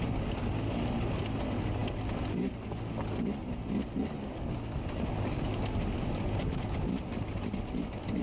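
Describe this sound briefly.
Enduro dirt bike engine running under throttle while riding over rough rocky ground, the revs rising and falling with a few brief drops off the throttle.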